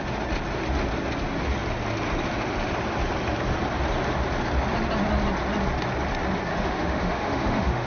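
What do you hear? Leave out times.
Steady rumble of a moving vehicle heard from inside its cabin: engine and tyre noise on a wet road.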